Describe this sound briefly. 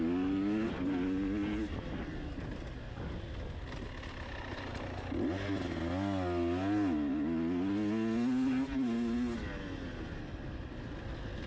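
Husqvarna TE 300 Pro two-stroke single-cylinder enduro motorcycle being ridden, its engine revving up hard in three bursts.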